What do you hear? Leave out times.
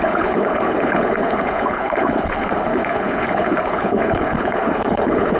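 Underwater ambience over a coral reef, heard through the camera's waterproof housing: a steady, muffled rushing with many scattered sharp clicks and crackles.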